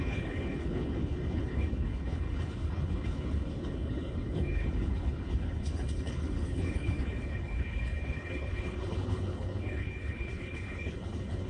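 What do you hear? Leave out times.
Loaded container wagons of a freight train rolling past at close range: a steady heavy rumble of steel wheels on the rails with some clickety-clack, and short high-pitched wheel squeals that come and go.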